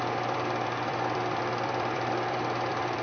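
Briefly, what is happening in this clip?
Film projector running: a steady mechanical whir with a fast, even rattle that does not change.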